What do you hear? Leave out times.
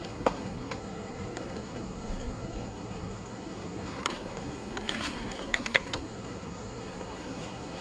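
Steady rush of flowing river water, with a few short knocks and clicks now and then.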